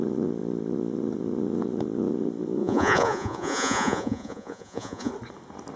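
Domestic cat purring close to the microphone, a steady low rumble, then a short sharp cry about three seconds in, followed by rustling and small scuffling sounds as the cat rolls and paws.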